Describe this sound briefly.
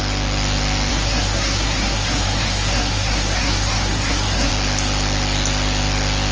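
Steady electrical mains hum with a background hiss.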